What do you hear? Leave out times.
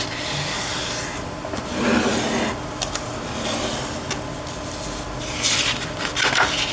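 A sheet of origami paper being handled and folded by hand: irregular rustling and rubbing as fingers smooth and crease the folds, with scattered short sharp ticks.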